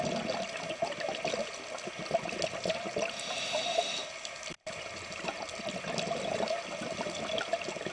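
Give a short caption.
Underwater bubbling and rushing from a scuba diver's breathing through the regulator.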